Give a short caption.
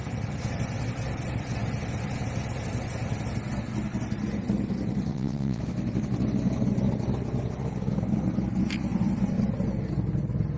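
2011 Corvette Z06's LS7 V8 with an aftermarket big cam, running after its first start of the year. It idles for the first part.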